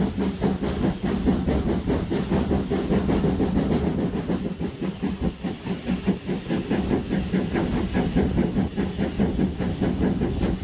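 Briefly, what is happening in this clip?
Steam locomotive 7822 Foxcote Manor, a GWR Manor class 4-6-0, running under steam: its exhaust beats in a quick, steady rhythm over a continuous hiss of steam.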